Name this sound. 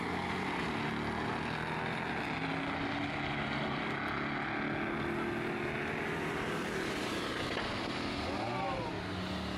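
car engine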